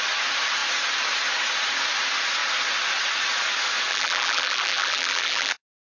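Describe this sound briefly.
Granular material spilling from the top of a running Olds Elevator vertical screw conveyor demo unit and showering back into its bucket.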